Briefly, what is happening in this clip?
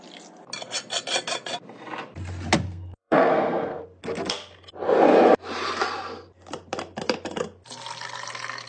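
Liquid pouring and splashing into glass and plastic jars, broken up by short clicks and knocks as the containers and lids are handled.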